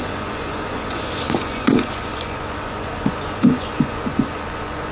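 A few scattered soft knocks and taps, two close together about two seconds in and a quicker run of four later on, over a steady faint hiss.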